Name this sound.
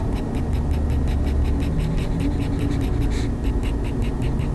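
colored pencil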